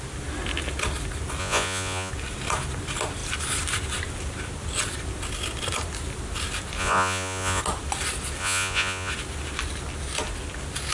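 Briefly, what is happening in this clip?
Small hand-held carving blade cutting basswood.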